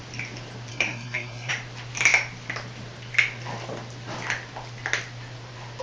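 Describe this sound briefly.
Puppies pawing and scrambling at a wire exercise pen and a wooden floor.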